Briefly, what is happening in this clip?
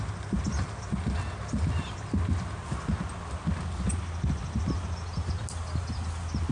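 Hoofbeats of a grey horse cantering on grass: a quick, uneven run of low thuds.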